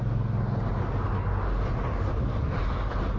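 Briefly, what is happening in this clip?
A motor vehicle passing close by.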